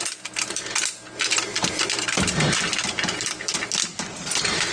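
Hard plastic parts of a Transformers Armada Jetfire toy clicking and knocking irregularly as they are pulled apart and moved by hand to spread its arms.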